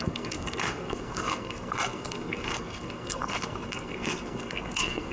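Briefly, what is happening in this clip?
Whole pickled cucumbers being bitten and chewed close to the microphone: a long run of sharp crunches and chewing clicks.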